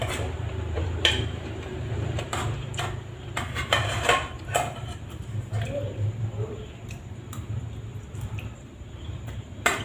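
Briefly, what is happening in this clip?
Metal spoon clinking and scraping against a plate, a dozen or so sharp clicks at irregular intervals, over a steady low hum.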